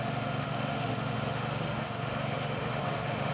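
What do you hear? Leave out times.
Kisankraft KK-IC-212P power weeder's 7 hp four-stroke engine running steadily under load while its rotary tines till the soil.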